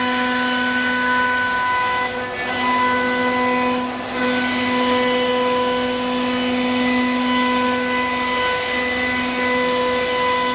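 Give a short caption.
ATC CNC wood router at work.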